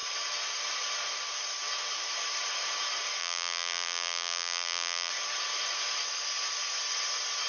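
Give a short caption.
Sandblaster in a blast cabinet, a steady hiss of abrasive jetting from the nozzle onto the pressed-steel body of a toy road grader and stripping the old green paint.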